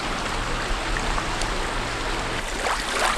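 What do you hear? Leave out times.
Small waves lapping on a sandy lake shore.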